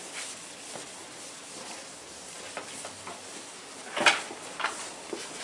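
Felt eraser wiping a chalk blackboard, faint rubbing strokes with the loudest about four seconds in.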